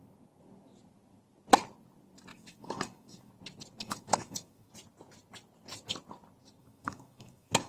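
Tennis rally on a hard court: sharp, irregular clicks and crackles of racket-on-ball hits and shoes scuffing, starting about one and a half seconds in over near silence, the sharpest click about one and a half seconds in.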